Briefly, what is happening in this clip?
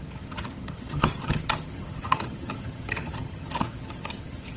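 Phillips screwdriver backing out the small screws that hold an Em50G data logger's circuit board: faint, irregular light clicks and ticks of the driver tip and screws.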